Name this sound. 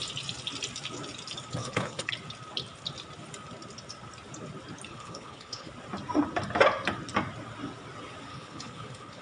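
frying oil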